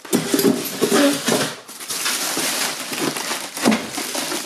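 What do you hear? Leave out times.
Clear plastic wrap crinkling and rustling as it is pulled and stretched off a new inkjet printer, with irregular crackles and a few louder snaps.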